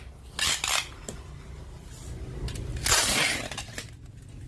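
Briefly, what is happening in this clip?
Packing tape being pulled off the roll through a hand-held tape dispenser in repeated short, loud ripping pulls, with crackling as the tape is wrapped around and pressed onto a woven bamboo basket.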